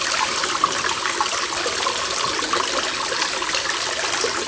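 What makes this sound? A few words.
creek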